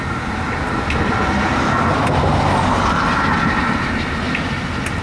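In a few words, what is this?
traffic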